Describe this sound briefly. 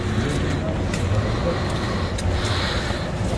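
Low, steady outdoor background rumble with faint, indistinct voices and occasional small clicks.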